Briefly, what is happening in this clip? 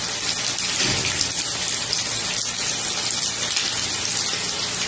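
Breaded chicken pieces shallow-frying in hot oil in a pan: a steady sizzle.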